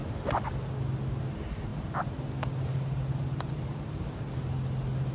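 A golf iron strikes a ball off a driving-range turf mat with one sharp crack about half a second in, followed by a few light clicks as the club rakes a new ball out of the range basket.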